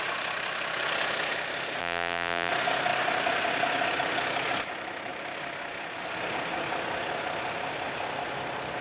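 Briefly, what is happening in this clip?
Fire trucks' engines running close by.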